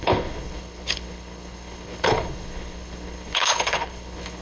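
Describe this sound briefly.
A small hand tool knocking and clattering on a wooden work board.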